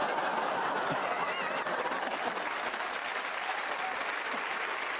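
Studio audience applauding steadily, with laughter mixed in, in reaction to a joke.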